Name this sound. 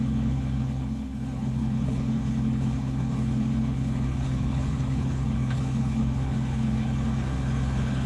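tractor engine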